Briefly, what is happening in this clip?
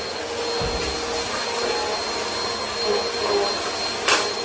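Bissell bagless upright vacuum running as it picks up crushed dry food from a rug. Sharp clicks and rattles of debris being pulled up the nozzle sound over the steady motor whine, whose pitch dips briefly now and then as the head is pushed over the carpet.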